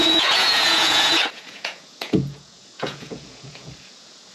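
Porter-Cable belt sander running, sanding the edge of the cutout in a sink base cabinet's front: a steady high whine over grinding noise that stops abruptly about a second in. A few light knocks follow as the sink is set into the cutout for a test fit.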